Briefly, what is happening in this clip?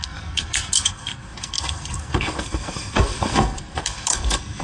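Socket ratchet working a 12 mm shift-linkage bolt loose, with irregular metal clicks and clinks.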